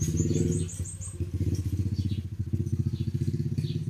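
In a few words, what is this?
engine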